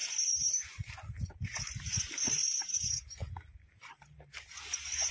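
Working elephant walking across dry rice stubble, with three bursts of high, jingling rustle about two and a half seconds apart and faint low knocks between them.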